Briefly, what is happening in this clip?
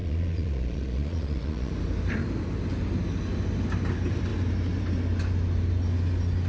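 Heavy diesel dump truck engines running steadily as the trucks drive across a dirt site, a continuous deep drone.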